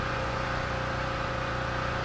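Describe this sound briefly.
Pressure washer running steadily while its wand sprays water onto the concrete driveway: a constant motor hum with a hiss of spray.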